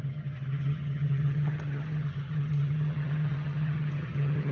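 Off-road SUV engines running at low revs under load, a steady low drone that rises and eases a little, as one truck tows another up a muddy trail.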